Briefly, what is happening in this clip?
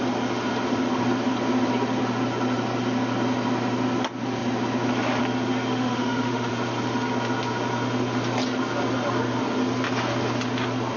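Steady mechanical hum of kitchen machinery, several steady tones that do not change. A few brief clicks and knocks from work at the counter are heard over it.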